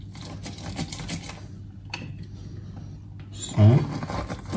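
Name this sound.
citrus press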